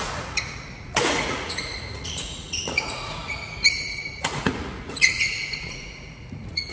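Badminton doubles rally: several sharp racket strikes on the shuttlecock at uneven intervals, the loudest about one and five seconds in, echoing in a large hall. Between the strikes come many short, high squeaks of court shoes on the wooden floor.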